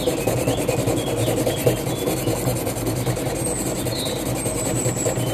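Amethyst being ground by hand on a wet, rubber-backed 60/40 diamond lapping plate: a steady rubbing and grinding of stone on diamond grit.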